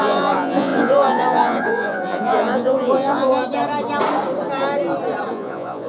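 Women's voices talking at once, in chatter.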